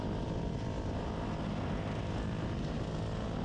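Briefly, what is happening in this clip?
Supermoto motorcycle engines running at road speed, the pitch shifting up and down with the throttle.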